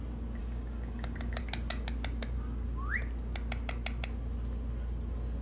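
Indian ringneck parrot making a quick run of sharp clicks, with one short rising whistle about two and a half seconds in.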